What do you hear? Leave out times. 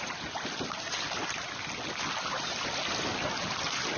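Small waves washing and trickling on a stony shore, a steady hiss with scattered clicks.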